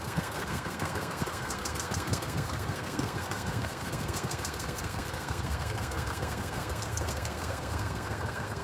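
1921 Aveling and Porter steamroller standing in steam: a steady low mechanical rumble, with a short run of rapid high ticks about every two and a half seconds.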